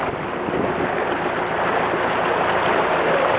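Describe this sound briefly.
Steady rushing noise of surf and sea water around the rocks, with a few faint calls from the seal colony mixed in.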